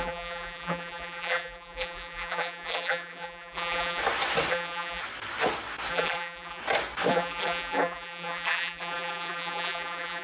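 A rusty steel loop plate being worked loose from old wood with a screwdriver and gloved fingers: irregular sharp metal clicks and small scrapes, a dozen or so, several close together between about five and a half and eight and a half seconds in.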